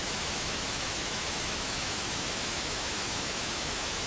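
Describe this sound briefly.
Loud, steady static hiss, strongest in the high end and unchanging throughout: the raw bytes of a computer video file written to a Mini DV tape and played back as the tape's audio.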